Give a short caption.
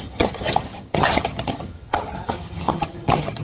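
Packaging being handled by hand.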